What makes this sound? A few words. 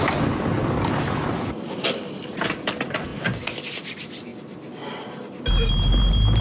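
fire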